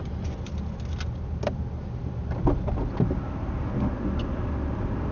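Inside a stopped car: a low steady rumble with a few scattered clicks and knocks, the loudest two about three seconds in.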